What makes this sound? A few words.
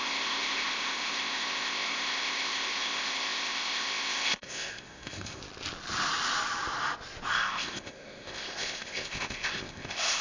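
laser engraver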